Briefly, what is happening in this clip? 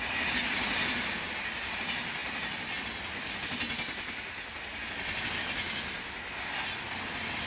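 Indian Railways passenger train approaching and passing at speed.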